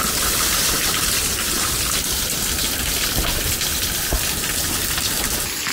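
Steady hiss of water dripping and trickling off a wet rock face, with scattered single drops standing out.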